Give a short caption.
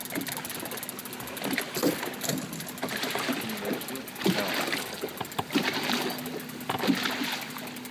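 Fishing boat on the water with a motor trolling: a steady low hum throughout.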